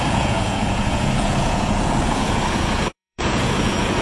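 Semi truck's diesel engine running steadily as the rig pulls slowly past. The sound cuts out completely for a moment about three seconds in.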